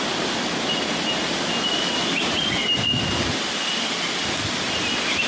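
Outdoor ambience: a steady hiss of background noise under a thin, steady high tone, with a few faint short high notes and a soft low bump about two and a half seconds in.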